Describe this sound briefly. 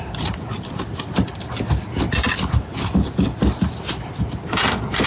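Fingers poking and pressing clear slime with black beads in a small plastic tub, giving faint, irregular sticky clicks and crackles.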